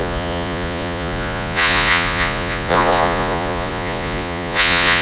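A jai alai pelota strikes the court walls with two sharp cracks about three seconds apart, each followed by a short echo. A softer knock falls between them.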